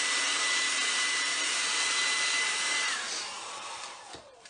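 Hair dryer blowing with a steady high whine, switched off about three seconds in: the motor winds down with a falling pitch and the airflow dies away near the end.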